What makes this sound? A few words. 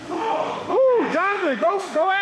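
voice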